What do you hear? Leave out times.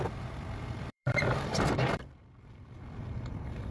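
Dodge Magnum's engine running with a steady low hum as the car comes off a tow dolly.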